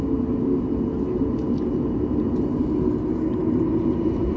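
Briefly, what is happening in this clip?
Jet airliner cabin noise heard at a window seat while taxiing: a steady engine drone with a constant hum and whine.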